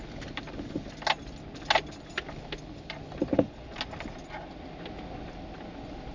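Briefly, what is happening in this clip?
Inside a vehicle's cab driving slowly over a bumpy sandy dirt track: a steady low rumble of engine and tyres, with loose things in the cab clinking and rattling over the bumps.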